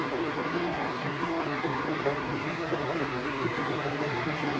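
Steady, even running noise of heavy machinery with a few faint constant hum tones, unchanging throughout with no knocks or breaks.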